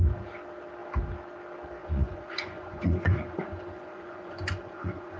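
Scattered desk-handling sounds from working a computer pen and mouse: about six soft knocks, with a couple of sharper clicks in the second half, over a faint steady room hum.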